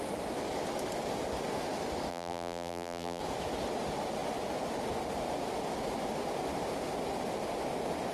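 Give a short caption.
Steady rush of river water flowing over shallow riffles.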